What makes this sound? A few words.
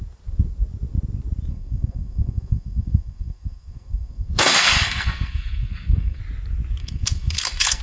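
rifle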